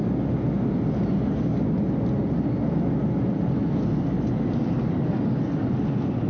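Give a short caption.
Steady, loud cabin roar inside an Airbus A321-211 on approach, heard over the wing: the hum of its CFM56 turbofan engines mixed with rushing airflow, with the flaps extended.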